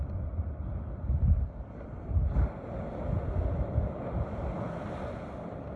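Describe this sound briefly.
Heavy surf breaking and washing over shoreline rocks, with strong wind gusting on the microphone.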